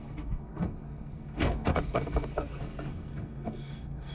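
A crappie hand-lined in and unhooked aboard a fishing boat: scattered clicks and knocks of line, fish and hands, with one sharper knock about one and a half seconds in, over a steady low hum.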